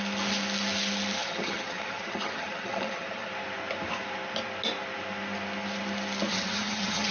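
Metal spoon stirring and turning poha (flattened rice) in a stainless steel pan: soft scraping and rustling in two spells, with one sharp tap of the spoon against the pan about four and a half seconds in. A low steady hum sits under the stirring.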